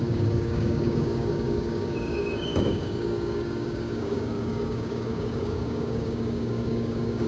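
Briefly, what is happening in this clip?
Metal baler's hydraulic power unit running: the electric motor and hydraulic pump give a steady hum made of several fixed tones.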